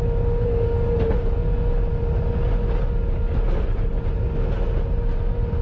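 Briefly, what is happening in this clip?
Skid steer engine running steadily while pushing a snowplow blade, heard from inside the cab, with a steady whine over the low rumble.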